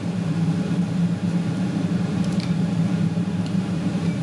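Steady low hum of a running kitchen appliance, with a couple of faint light clicks a little past halfway.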